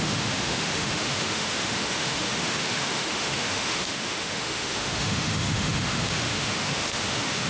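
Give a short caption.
Steady heavy rain hissing, with rolls of thunder rumbling low several times.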